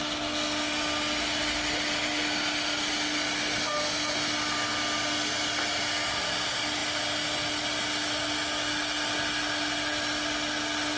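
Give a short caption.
A CNC router spindle runs steadily while its bit mills grooves into a wooden door panel. It makes a constant hum under a steady high hiss.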